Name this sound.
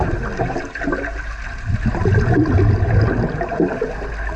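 water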